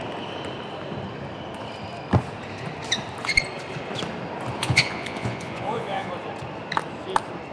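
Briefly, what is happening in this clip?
Table tennis rallies: the celluloid ball clicks off the rackets and the table in quick runs of hits, in three bursts of play.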